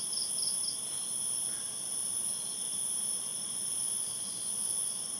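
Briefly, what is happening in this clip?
Night chorus of crickets and other insects: steady high-pitched shrilling at several pitches.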